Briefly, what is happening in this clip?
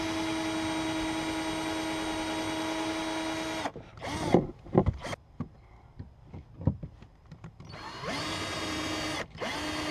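Black & Decker cordless drill running at a steady whine in three long runs, drilling out the rivets of the old bilge pump mounting bracket. Short knocks and clatter come between the runs.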